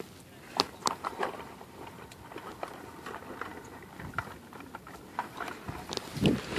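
Scattered faint sharp clicks and knocks, a few close together about half a second in, with a stronger low thump about six seconds in.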